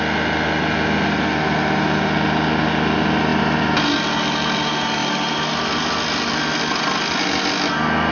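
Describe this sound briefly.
Traxx remote-controlled tracked mower running steadily, its engine driving a flail mowing head through tall grass and weeds.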